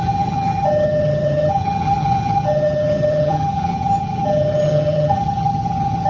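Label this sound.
level crossing alarm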